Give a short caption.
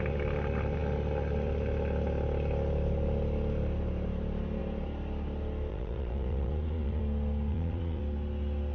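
Cessna 172's piston engine and propeller at full takeoff power, a loud steady drone heard from inside the cabin through the takeoff roll and climb-out.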